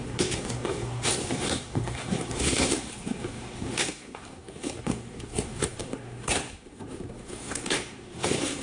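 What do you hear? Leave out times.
Corrugated cardboard shipping box being opened by hand: irregular ripping, crinkling and scraping of its flaps.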